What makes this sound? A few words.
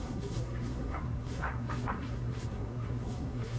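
paintbrush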